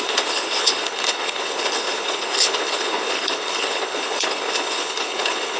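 American Buffalo Grunt liner-lock folding knife being closed: one sharp click about four seconds in, with a fainter click a second before it, over a faint steady hiss.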